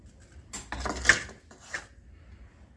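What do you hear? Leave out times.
Steel spoon clinking and scraping against a steel plate and bowl in about six short clatters with quiet gaps between, as spice powder is spooned over boiled sweet potato cubes.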